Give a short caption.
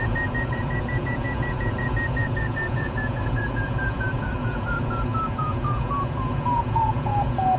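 Glider's audio variometer tone sliding slowly up to a high pitch.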